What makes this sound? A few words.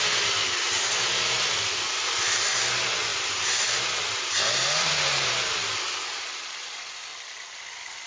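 car engine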